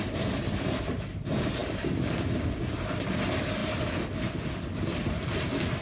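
Fabric rustling and handling noise from a Joolz Aer stroller travel bag as it is lifted upright and opened at the top, with irregular scrapes and small knocks throughout.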